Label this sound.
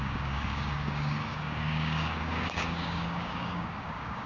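baseball bat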